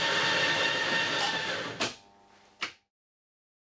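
Office coffee machine running with a loud, steady whirring hiss, which stops about two seconds in with a click, followed by another click.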